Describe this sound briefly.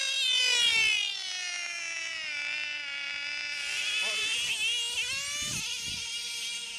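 Nitro RC car engine running with no muffler, a loud high-pitched whine.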